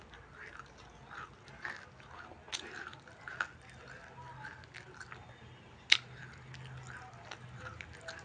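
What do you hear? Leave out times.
A person biting and chewing pieces of baked edible clay (Punjab mitti), with sharp, irregular crunches and quieter chewing between them.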